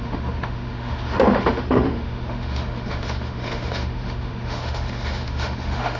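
Clear plastic bag crinkling and rustling as it is handled around an external hard drive. There are two louder handling noises about one to one and a half seconds in, over a steady low hum.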